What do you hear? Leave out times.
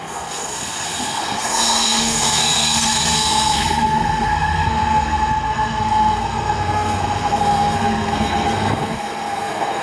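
A Freightliner Class 70 diesel locomotive passes at speed.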